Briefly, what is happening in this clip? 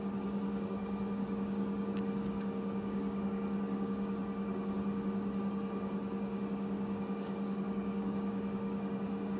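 Bombardier CRJ200's rear-mounted General Electric CF34 turbofan engines heard from the cabin: a steady whine at taxi power.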